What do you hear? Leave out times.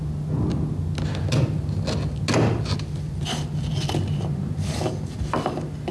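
Bench chisel, pushed by hand, chopping and paring waste out of a cross halving joint socket in a piece of timber.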